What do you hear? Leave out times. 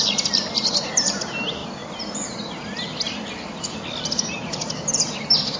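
Common whitethroat singing: short bursts of quick, high warbling notes.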